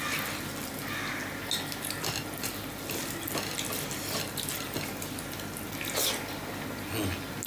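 Fingers squishing and mixing rice with runny dal on a steel plate, a wet, sloppy sound with a few sharp clicks. About six seconds in, a handful of the wet rice is put in the mouth and eaten.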